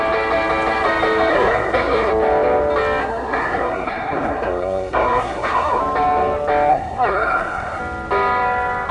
London Borough of Southwark, Greater London, UK - Jam on Thames